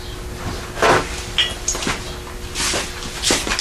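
A few scattered soft knocks and rustles of someone moving about and handling things in a small kitchen, over a faint steady hum.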